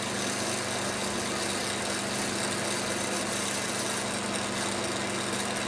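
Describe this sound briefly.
AL-51G bench lathe running steadily, with a steady motor and gear whine, while a boring bar takes a cut inside the bore of a small collar to open it out to size.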